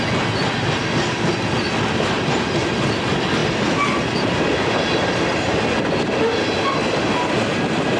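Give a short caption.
Freight cars of a long mixed train, covered hoppers and tank cars, rolling past with steady wheel-on-rail noise.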